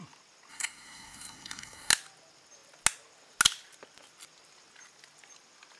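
Cooked mutton marrow bones being broken apart by hand: sharp cracks and snaps, three loud ones between about one and a half and three and a half seconds in, with lighter clicks around them.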